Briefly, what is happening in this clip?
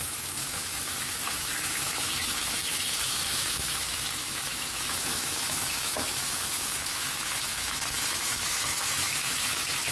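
Whole red snapper pan-frying in a little cooking oil: a steady sizzle. A few sharp clicks of metal tongs against the pan come through as the fish are handled.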